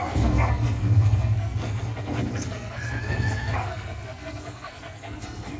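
A Belgian Malinois puppy whining while being towel-dried, with a thin high whine lasting under a second about two and a half seconds in, over the low rubbing of the towel against its coat.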